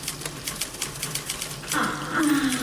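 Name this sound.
finger on teeth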